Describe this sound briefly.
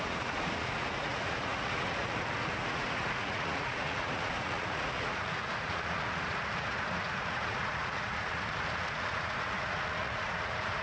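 Steady running noise of corn-harvest machinery, a tractor with its grain cart and a combine, heard as an even rumble and hiss with no distinct engine note.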